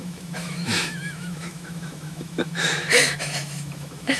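Stifled laughter: breathy wheezes and snorts of suppressed giggling in short bursts, with a brief high squeak just after a second in. A steady low hum runs underneath.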